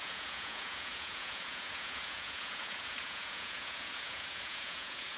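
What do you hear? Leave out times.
Flowing water.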